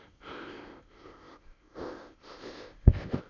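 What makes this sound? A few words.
breathing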